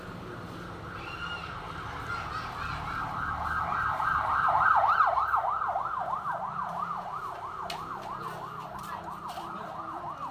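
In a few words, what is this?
siren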